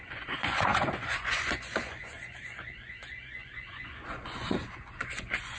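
Pages of a large photobook being turned and handled, with crisp paper rustles, the loudest about a second in. A faint, rapidly repeating high chirp runs in the background for a few seconds in the middle.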